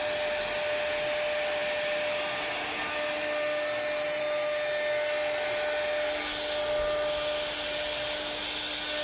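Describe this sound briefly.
CNC router spindle carving wood: a steady high whine over the hiss of the bit cutting, with a lower tone that comes and goes.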